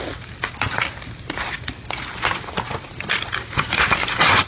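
Plastic DVD case and disc being handled: scattered clicks and rustles, busiest in the last two seconds.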